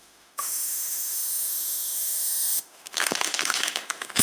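PlastiDip aerosol can spraying in a steady hiss for about two seconds, starting about half a second in. Then a quick run of sharp rattling clicks as the can is shaken, its mixing ball knocking inside, ending with one louder click.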